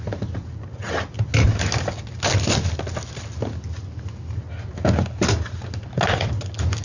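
Cardboard trading-card hobby box being handled and opened: a handful of short, faint rustles and scrapes of the box and its lid.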